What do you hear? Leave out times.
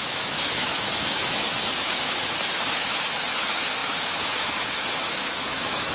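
Waterfall pouring off a cliff onto the beach: a steady, loud rushing hiss of falling water.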